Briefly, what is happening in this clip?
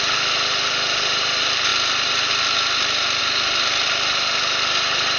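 Buell motorcycle engine running steadily while riding.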